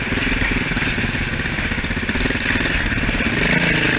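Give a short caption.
Dirt bike engine running steadily while riding a forest trail, its pitch rising and falling with the throttle. A few sharp knocks are heard along the way.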